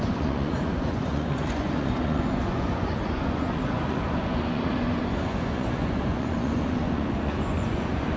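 Steady low rumbling background noise of a large hall, with a faint low hum that comes and goes every second or so.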